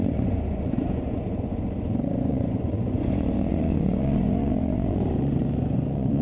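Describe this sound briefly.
KTM enduro motorcycle engine revving up and down as the bike climbs a rough, rocky trail, heard from a camera mounted on the bike itself.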